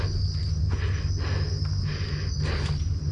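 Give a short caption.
Crickets trilling steadily at night.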